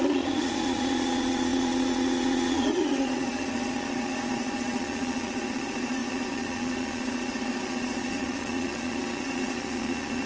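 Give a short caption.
Haas SL-20T CNC lathe running a short program.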